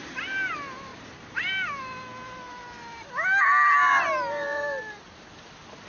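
Domestic cat yowling aggressively at another cat over food, three times. First comes a short call, then a longer one that trails off, then the loudest and harshest call about three seconds in. Each call rises and then falls in pitch.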